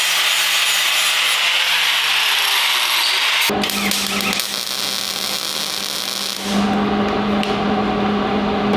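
Angle grinder grinding the steel go-kart frame, a steady high hiss; about three and a half seconds in it gives way to the crackle of a MIG welder welding the motor mount. Near the end a steady low hum takes over.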